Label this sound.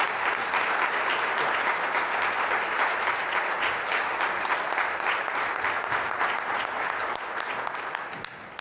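applause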